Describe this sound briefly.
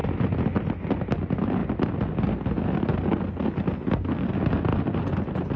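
Fireworks display.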